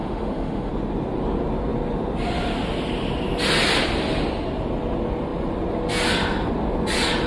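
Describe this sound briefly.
Compressed air hissing from a standing Semboku Rapid Railway commuter train's pneumatic brake system, over the train's steady hum.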